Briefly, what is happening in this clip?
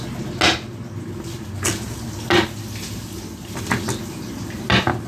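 Flat-backed glass gems being set down one by one on a wooden board, each landing with a sharp click.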